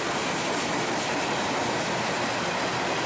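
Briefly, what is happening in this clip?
Empty steel coal hopper cars of a freight train rolling past on the track, a steady rolling rattle and rumble with no breaks. A faint steady high tone runs under it.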